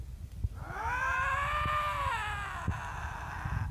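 A Canada lynx calling: one long, eerie wailing call of about three seconds that rises and then falls in pitch. A few short low knocks sound under it, the sharpest near the end of the call.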